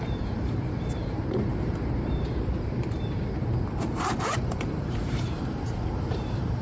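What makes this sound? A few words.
zipper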